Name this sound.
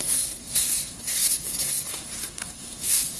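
dry leaves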